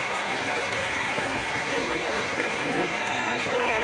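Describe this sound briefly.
Model train freight cars rolling along the track, a steady even whir of wheels and motor with faint steady tones in it.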